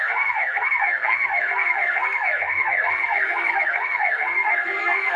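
A loud, fast-warbling siren wail, its pitch sweeping up and down about twice a second without a break.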